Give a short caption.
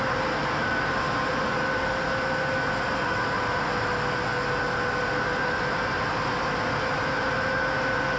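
Flexographic label printing press running in production: a steady machine hiss with a faint constant whine of a few high tones, unchanging throughout.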